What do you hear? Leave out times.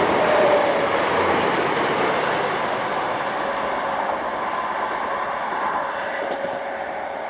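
Northern Class 769 bi-mode multiple unit approaching and passing at speed, its diesel engines droning over wheel and rail noise.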